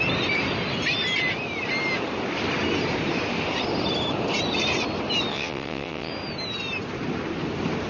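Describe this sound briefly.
Birds chirping in short, gliding calls over a steady rushing background noise.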